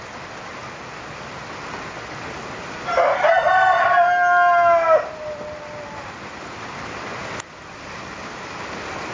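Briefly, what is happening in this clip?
Steady light autumn rain falling.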